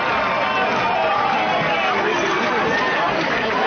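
Several people talking at once: overlapping conversational chatter, with no single voice standing out.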